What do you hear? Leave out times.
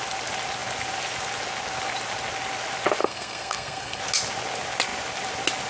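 A pot of noodles boiling over a wood fire, giving a steady hiss.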